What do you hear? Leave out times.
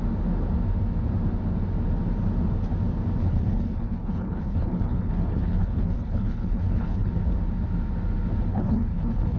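A car cruising on a freeway: a steady, even road and tyre rumble with a faint steady tone running through it.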